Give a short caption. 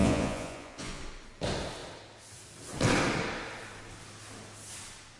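Aikido breakfalls: bodies and hands slapping the mats as partners are thrown with shihonage.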